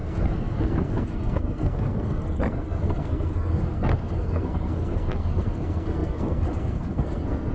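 Steady low engine rumble and road noise heard from inside a moving bus, with a few faint clicks and rattles.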